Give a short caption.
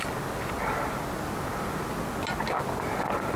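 Sticks of firewood being knocked and cut with a knife beside a small wood fire.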